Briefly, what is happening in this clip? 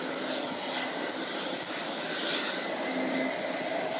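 Jet engines of a Boeing 777-200ER taxiing at low thrust after landing.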